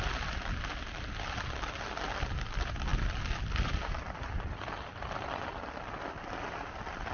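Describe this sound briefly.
Heavy rain falling steadily on an umbrella and wet pavement.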